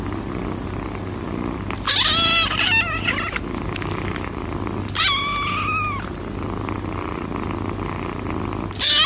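Kittens meowing: three high-pitched mews, the first about one and a half seconds in, the second about five seconds in, and a third starting near the end.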